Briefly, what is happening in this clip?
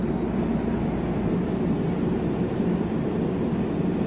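Korail Line 1 electric commuter train pulling into the platform and slowing to a stop: a steady, continuous rumble of wheels and running gear.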